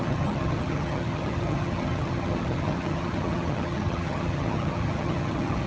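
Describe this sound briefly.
Steady hum and hiss, unchanging throughout, with no distinct events.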